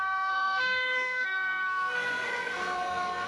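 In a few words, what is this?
police siren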